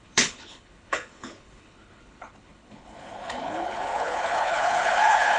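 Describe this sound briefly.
A few light clicks.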